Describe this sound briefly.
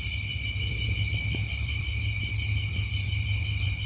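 Insects chirping steadily in a dense chorus.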